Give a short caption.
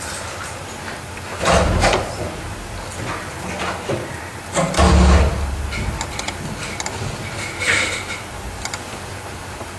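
Scattered clicks and knocks from a computer mouse and keyboard being worked at a desk.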